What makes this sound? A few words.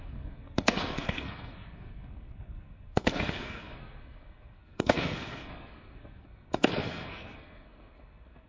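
firework barrage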